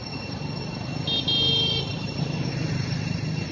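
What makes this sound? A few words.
vehicle horn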